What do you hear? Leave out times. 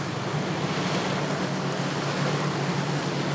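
Triple Mercury 350 outboard engines on a center-console-style cuddy boat running steadily at speed, a continuous drone over rushing wake and surf.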